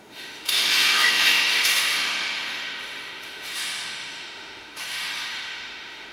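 Three crashing hits in the routine's accompaniment, each a bright hissing wash that fades away over a second or two; the first, about half a second in, is the loudest.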